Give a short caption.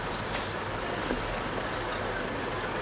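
Steady outdoor background: a low, even mechanical hum under a constant rush of noise, with a few faint, short high chirps scattered through it.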